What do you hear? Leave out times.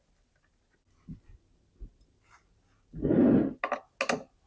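Scattered plastic clicks and taps as the recoil starter housing of a Stihl MS 362 chainsaw is fitted back on and its screws are driven in with a hand screwdriver.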